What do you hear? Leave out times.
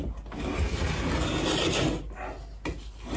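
A wallpaper scraper's corner scratching and scraping at a stubborn strip of old wallpaper in irregular strokes, scoring it so that it will peel off more cleanly.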